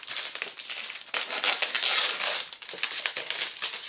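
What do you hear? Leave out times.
Cardboard parcel being torn open by hand, packing tape ripping and the packaging rustling and crinkling in rapid bursts.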